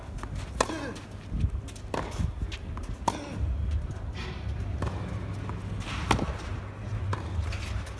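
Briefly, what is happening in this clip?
Tennis rally.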